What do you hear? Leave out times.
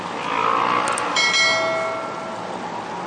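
Steady outdoor background noise of wind, river water and distant traffic.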